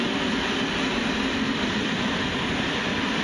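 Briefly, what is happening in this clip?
Slovak Railways Class 750 diesel locomotive pulling away with a passenger train, its engine working steadily along with the coaches running over the rails.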